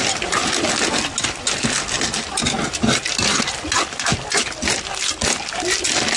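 Metal ladle stirring snails in their shells through a pan of coconut-milk sauce: a quick, irregular clatter of shells clacking against each other and the metal pan.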